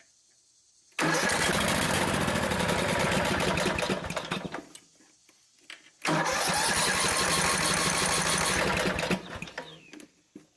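Briggs & Stratton 14.5 HP OHV single-cylinder riding-mower engine cranked on its starter twice. Each burst of engine noise lasts about three and a half seconds, the first cutting off sharply and the second dying away.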